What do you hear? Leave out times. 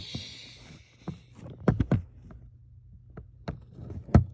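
Handling noise: irregular knocks and bumps with bouts of rustling, as of a phone being moved and rubbed against plastic close to its microphone.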